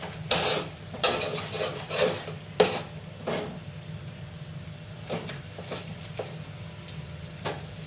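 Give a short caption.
Eggs sizzling in hot oil in a metal wok.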